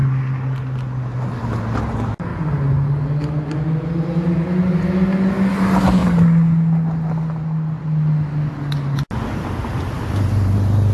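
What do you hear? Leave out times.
Car engines heard from the roadside in a string of short clips that cut off abruptly, with traffic noise underneath. In several clips one car's engine note holds steady or climbs in pitch as it drives past or pulls away.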